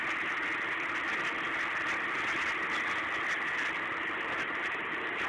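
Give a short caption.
John Deere 6930 tractor's six-cylinder diesel engine running steadily under ploughing load, heard from inside the cab.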